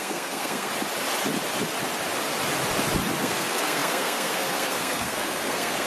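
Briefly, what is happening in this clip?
Ocean surf breaking and washing onto a sandy beach in a steady rush that swells and eases, with wind buffeting the microphone in a couple of brief low thumps.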